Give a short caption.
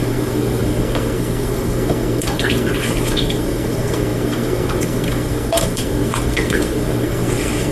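Chicken broth dripping through a mesh strainer and canning funnel into a glass mason jar, with light ticks, over a steady low hum.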